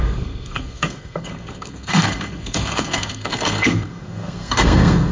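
Key turning in the lock of a metal entrance door, a run of clicks and rattles from about two seconds in, then a louder clunk near the end.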